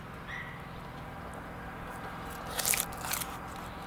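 A fillet knife cutting through a whole mullet on a plastic cutting board: soft slicing, with a couple of short crunching scrapes about three seconds in. A steady low rumble sits underneath.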